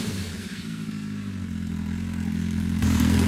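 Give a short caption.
Honda CBR 1000 inline-four motorcycle engine in a homemade buggy, idling.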